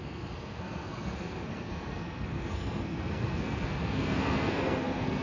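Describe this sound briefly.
A McDonnell Douglas MD-11F tri-jet freighter's engines at takeoff power.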